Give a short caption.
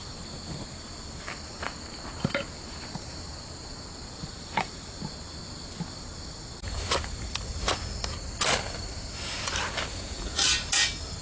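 Steady high-pitched chorus of insects.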